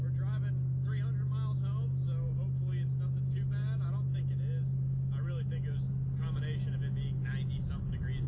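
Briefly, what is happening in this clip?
Steady drone of an S197 Saleen Mustang GT's V8 holding an even pitch at a constant cruise, heard from inside the cabin.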